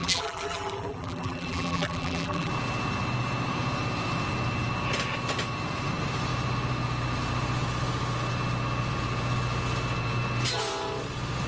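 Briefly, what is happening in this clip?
Inside a diesel locomotive cab on the move: the engine and running gear make a steady low rumble, broken by three short horn blasts spread through the stretch.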